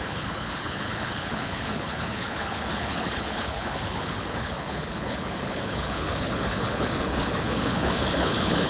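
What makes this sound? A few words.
freight train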